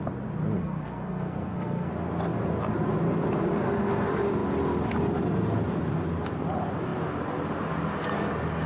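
A motor vehicle's engine rumbling nearby, growing louder from about three seconds in, with a thin steady high whine through the second half.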